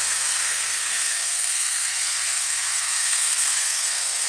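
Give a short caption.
Pole sander rubbing back and forth over a drywall ceiling in irregular strokes.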